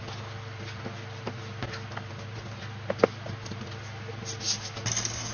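Sheets of printed sticker paper being leafed through by hand: faint paper rustles and light taps, with a couple of sharper ticks about two and a half seconds in, over a steady low hum.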